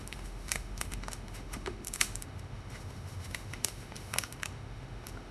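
Thin clear plastic bag crinkling in faint, irregular crackles as hands handle it around a baked hot dog bun and tie it shut.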